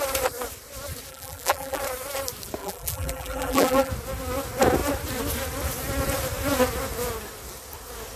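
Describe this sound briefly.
Honeybees buzzing in a steady hum around an open hive, agitated and going on the attack.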